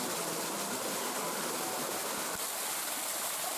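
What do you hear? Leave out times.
A small stream cascading over rocks in thin waterfalls, a steady rushing splash heard close up.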